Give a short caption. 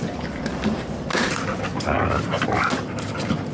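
A dog panting and chewing.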